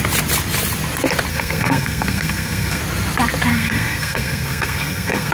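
Small wood fire crackling under crabs and snails grilling on a wire rack: sparse, irregular sharp clicks and light taps over a low steady background.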